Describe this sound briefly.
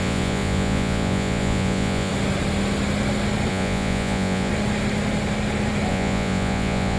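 Rotary snowplow running steadily under load as it blows snow into a dump truck: a continuous diesel drone with a steady low hum and the rush of the blower.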